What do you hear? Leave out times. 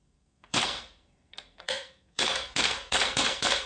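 Gas blowback airsoft rifle firing: a home-built HK XM8 on a WE G36 base.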